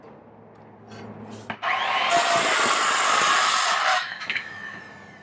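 Circular saw starting about one and a half seconds in and cutting through a wooden board for about two seconds. The trigger is held as the blade leaves the cut, so the blade then runs free and its whine fades away over a second or so as it coasts toward a stop.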